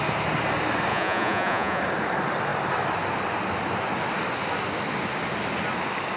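Steady, even rushing noise of a rain-soaked street, with a commuter train passing on the elevated line.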